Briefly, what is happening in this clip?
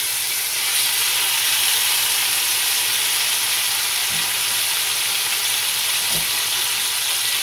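Chicken pieces searing skin side down in hot oil in a cast iron skillet.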